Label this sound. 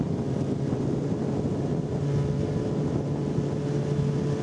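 motorcycle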